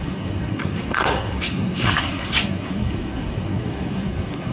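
A handful of short scuffs and clicks from small puppies moving about on a bare concrete floor, bunched between about a half and two and a half seconds in, over a steady low hum.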